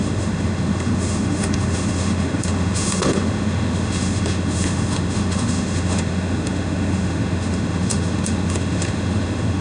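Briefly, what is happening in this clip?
Cardboard toy box being opened by hand: sparse clicks and short scrapes of the flaps, tabs and inner tray.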